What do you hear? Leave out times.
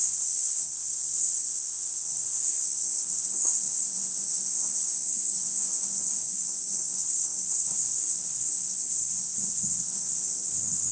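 Cicadas singing in chorus: one steady, high-pitched buzz that holds at an even level.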